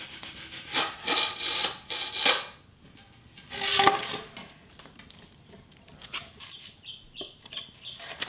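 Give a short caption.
Wood being scraped and rubbed by hand.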